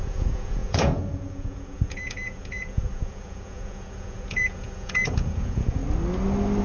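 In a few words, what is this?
microwave oven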